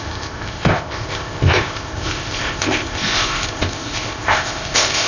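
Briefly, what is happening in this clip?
Silk saree being unfolded and handled: the fabric rustles in soft swishes, with a few sharp taps, over a steady low hum.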